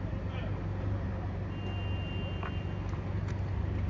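Steady low rumble of outdoor background noise with faint background voices, and a couple of light clicks about three seconds in.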